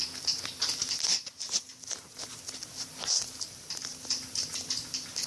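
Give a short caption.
Irregular taps and scratchy rubbing of a finger or stylus on a tablet touchscreen while drawing, over a steady low hum.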